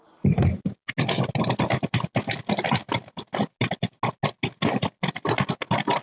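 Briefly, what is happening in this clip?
Carrot pieces and broccoli florets rattling in a bowl being shaken by hand to coat them.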